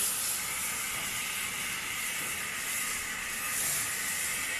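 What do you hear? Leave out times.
Kitchen tap running into a stainless steel sink while a metal pot is washed and rinsed, with a few short clinks.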